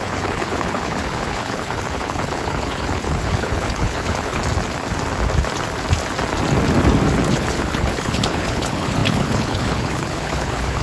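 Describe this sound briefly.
Heavy rain falling steadily on paved lanes and roofs, with water dripping from the eaves.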